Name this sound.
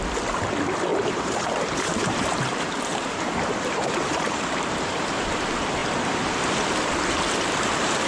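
river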